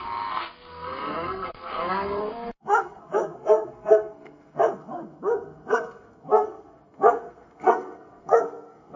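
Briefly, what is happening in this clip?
A run of different animal calls.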